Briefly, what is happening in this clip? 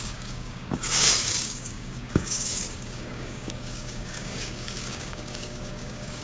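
Masking tape and plastic sheeting being handled during masking.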